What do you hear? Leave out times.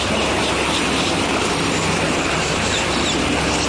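Outdoor ambience.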